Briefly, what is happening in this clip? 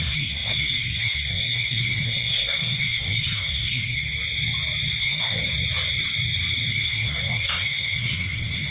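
Steady high-pitched chorus of night insects, with a low hum beneath and a few faint clicks.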